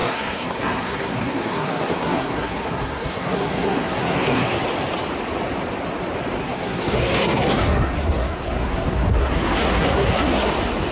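Small sea waves breaking and washing up a sandy shore at the water's edge, swelling about four times. From about halfway through, wind buffets the microphone.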